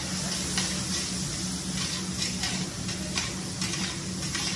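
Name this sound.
stir-frying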